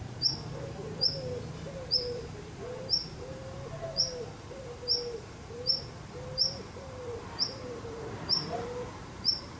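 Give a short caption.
Male black redstart calling.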